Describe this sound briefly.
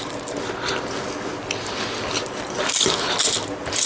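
Close-up mouth sounds of a person eating bibim-myeon noodles: chewing and short slurps, with scattered wet clicks and smacks coming and going.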